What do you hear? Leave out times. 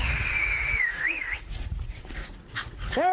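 Two Boston terriers tugging at a football.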